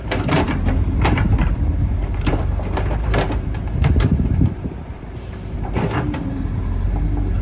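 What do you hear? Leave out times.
Terex TLB 740S backhoe loader's diesel engine running steadily.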